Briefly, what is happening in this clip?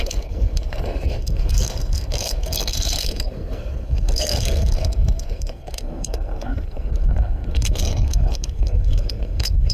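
Via ferrata lanyard carabiners jangling and clicking against the steel safety cable, with gloves and clothing scraping over rock and cable.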